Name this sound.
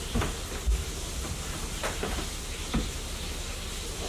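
room noise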